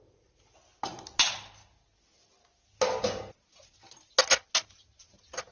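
Separate knocks and clicks of a switched-off plunge router and a wooden workpiece being handled and set down on a steel machine table: a pair of knocks about a half to one seconds in, another near the middle, and a quick cluster of clicks toward the end.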